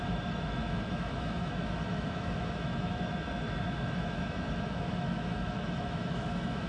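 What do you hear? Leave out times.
Monarch 10EE lathe running steadily, a hum with several constant whining tones, while a high-speed steel parting blade is power-fed into the spinning workpiece at one thousandth of an inch per revolution. The lathe runs noisily, which the owner thinks is a bad bearing somewhere inside it.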